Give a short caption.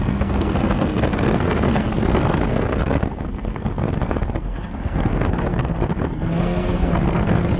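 Front-wheel-drive dirt-track race car's engine heard from inside the cockpit at racing speed.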